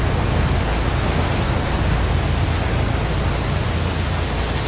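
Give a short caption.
Steady rushing noise of a large waterfall, deep and even.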